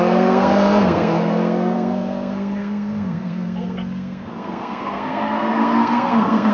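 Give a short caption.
Renault Clio RS Cup race car's four-cylinder engine revving hard and falling back over and over as the car brakes and accelerates through cone chicanes.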